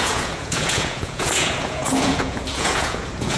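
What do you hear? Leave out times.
Footsteps on a debris-strewn floor, irregular.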